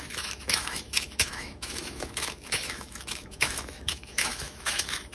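Small plastic zip bags filled with diamond-painting drills crinkling as they are picked up and set down one after another, a run of short irregular crackles.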